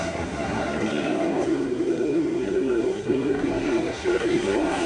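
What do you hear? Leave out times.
Engines of several 500 cc kart cross buggies racing, revving up and down with wavering pitch, several at once.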